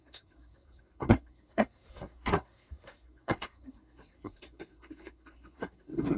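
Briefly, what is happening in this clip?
Metal vacuum-cleaner motor parts being handled and set down on a wooden table.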